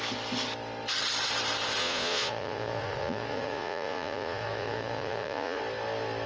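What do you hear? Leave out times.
Corded electric drill with a 3/8-inch twist bit boring through steel angle iron.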